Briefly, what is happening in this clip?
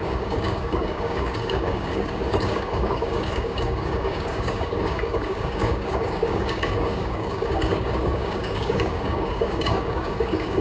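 Fisher & Paykel front-loading washing machine tumbling a wet load during its first rinse fill: water sloshing and clothes turning in the drum.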